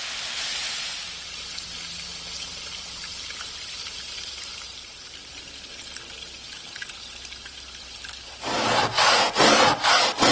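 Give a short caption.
Baking soda poured in a soft, steady hiss over a rusty steel knife blade in a stainless steel tray.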